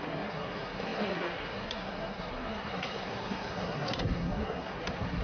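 Sea surf washing against a rocky shoreline, with wind on the microphone. A few light clicks about a second apart fall in the second half.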